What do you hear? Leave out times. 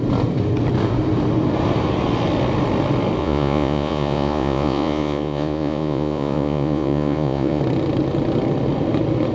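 A pack of Honda NSF250R race bikes, Moto3-type single-cylinder four-strokes, running together loudly and being revved as they pull away.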